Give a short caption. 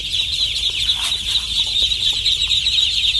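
A large flock of three-day-old ducklings peeping continuously, hundreds of high peeps overlapping into one unbroken chorus.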